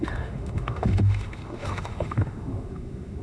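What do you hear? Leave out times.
Knocks and handling noise of fishing gear against a sit-on-top kayak's hull over a steady low rumble of wind on the microphone.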